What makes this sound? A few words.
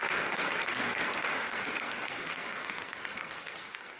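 audience applause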